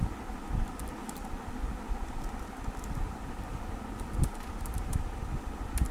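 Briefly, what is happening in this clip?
Computer keyboard typing.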